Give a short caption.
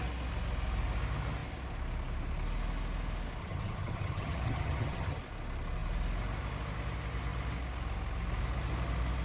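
Heavy diesel engine of earthmoving machinery running steadily.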